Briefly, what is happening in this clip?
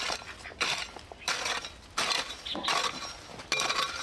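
Domestic fowl calling.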